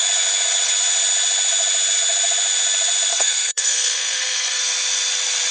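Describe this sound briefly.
Large twist drill in an Elliot Victoria V2 milling machine cutting through a steel plate.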